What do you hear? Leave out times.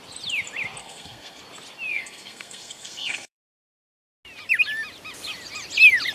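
A cow mooing, two long calls that rise and fall in pitch.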